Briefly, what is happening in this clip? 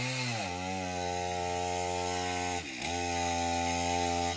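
A two-stroke chainsaw runs at full throttle, cutting into a fallen tree trunk.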